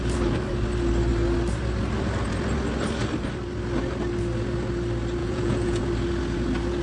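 Excavator log loader's diesel engine and hydraulics running steadily while the machine swings, heard from inside the operator's cab, with a constant low rumble and a steady humming tone.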